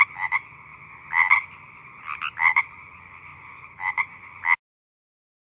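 Toad croaking: four clusters of quick, rasping croaks over a steady lower call at the same pitch. The sound cuts off suddenly near the end.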